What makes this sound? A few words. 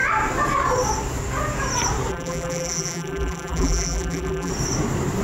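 cricket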